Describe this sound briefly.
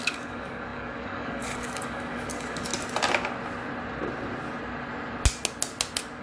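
Raw eggs cracked one after another against the rim of a bowl.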